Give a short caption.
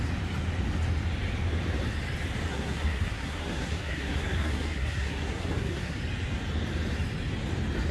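Florida East Coast Railway intermodal freight train passing: double-stack container well cars and trailer flatcars rolling by with a steady, heavy rumble of steel wheels on the rails.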